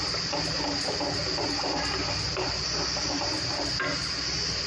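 Wooden spatula stirring and scraping tomato paste in a steel kadhai, with many small taps, then a knock about four seconds in as the spatula is set down in the pan. A steady high-pitched hiss runs underneath.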